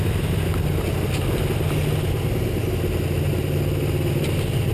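Motorcycle engine running steadily at low road speed, heard through a camera mounted on the bike's handlebars.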